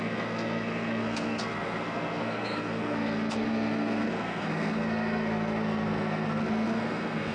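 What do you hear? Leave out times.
Tractor engine running steadily under load while working a Kuhn GA 13131 four-rotor hay rake.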